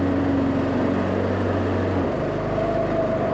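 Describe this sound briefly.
Walk-behind gas lawnmower's small engine running steadily on its first start of the season.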